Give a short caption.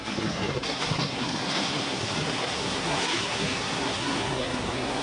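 Ocean surf breaking on a sandy beach, a loud rushing wash that swells and fades in long surges, with a lull between them.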